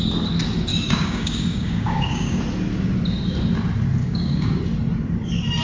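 A basketball bouncing on a hardwood-style gym floor amid players' running, with short high sneaker squeaks scattered throughout, over a steady low hum of the large hall.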